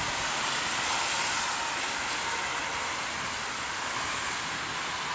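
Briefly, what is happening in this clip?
Road traffic passing on a wet road: a steady hiss of tyres on wet pavement that swells several times as vehicles go by.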